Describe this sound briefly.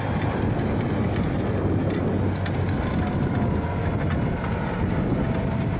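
Fendt tractor engine running under load as it pulls a Pöttinger tillage implement through corn-stubble ground, with the implement's crunching and rattling over soil and stalks.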